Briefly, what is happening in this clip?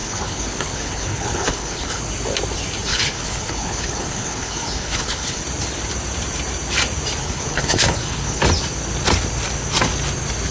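Insects droning steadily at a high pitch, with scattered sharp knocks and clicks.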